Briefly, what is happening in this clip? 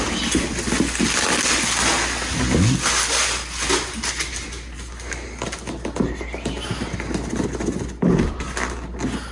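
Cardboard packaging of an Apple MacBook Pro being handled: the retail box slid out of its white cardboard shipping sleeve and set down on a table, with rustling and scraping and several irregular knocks.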